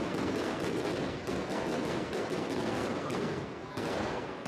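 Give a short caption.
Fireworks display.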